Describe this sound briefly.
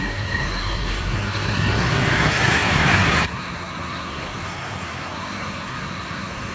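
Boxford lathe's motor and pulleys running on a newly fitted T-link belt.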